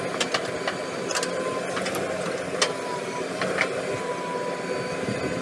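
JCB backhoe loader's diesel engine running steadily as the backhoe arm digs, with a faint steady whine and scattered clicks and knocks.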